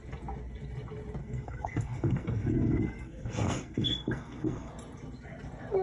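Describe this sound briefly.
Brief rustles and scrapes of hair being combed and gathered by hand.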